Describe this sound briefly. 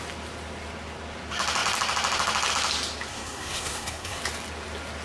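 Airsoft guns firing on full auto.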